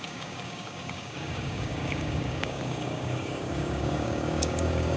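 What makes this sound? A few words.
vehicle engine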